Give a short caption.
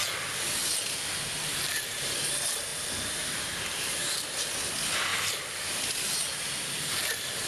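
1/32-scale slot cars racing on a multi-lane routed track.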